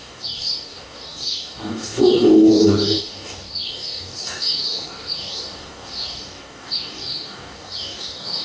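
A small bird chirping over and over, about two short high chirps a second. A louder, lower sound breaks in briefly about two seconds in.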